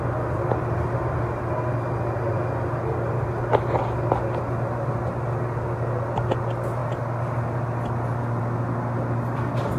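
Cabin noise inside a Siemens S70 light-rail car arriving at a station: a steady low hum from the car's running gear and equipment, with a few light clicks and knocks.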